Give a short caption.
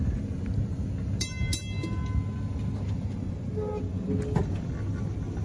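PCC electric streetcar rolling past on curving track with a steady low rumble. Sharp clacks come as its wheels cross rail joints and switches.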